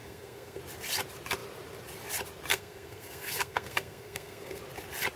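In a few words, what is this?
trading cards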